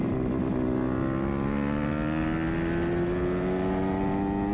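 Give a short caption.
Twin-cylinder racing motorcycle engine at hard throttle, its pitch climbing through the gears with sudden drops at each shift and longer falls as it slows for corners.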